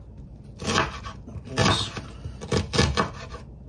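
Chef's knife chopping an onion on a wooden cutting board: about six separate cuts, each a sharp knock of the blade on the board, roughly one a second, with three quick cuts close together a little after two and a half seconds in.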